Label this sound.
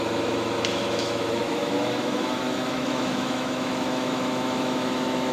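machine hum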